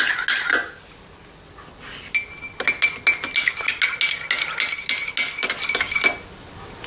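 A metal teaspoon stirring a drink in a ceramic mug, clinking against the sides a few times a second, each clink ringing the mug. It pauses for about a second and a half, then stirs in a second mug that rings at a higher pitch, stopping near the end.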